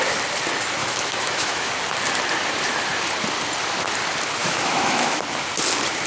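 Steady rushing of creek water with footsteps on a dirt trail, marked by scattered small sharp clicks and crunches.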